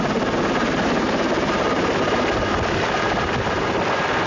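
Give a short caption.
Large twin-engine military transport helicopter running, its rotor and turbine noise continuous, with abrupt shifts in the sound a few times where shots change.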